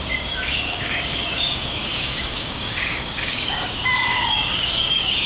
綠屋民宿, Nantou County - Early morning
Crowing sounds, Bird calls, at the Hostel, Frogs chirping
Zoom H2n XY+MS
Nantou County, Taiwan, 29 April 2015